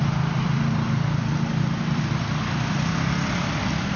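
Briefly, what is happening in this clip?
Heavy diesel truck engines running as trucks pass, a steady low drone mixed with road traffic.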